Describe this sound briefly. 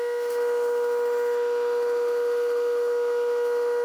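Steady electrical hum at one unchanging pitch with overtones, from shop machinery such as a running motor.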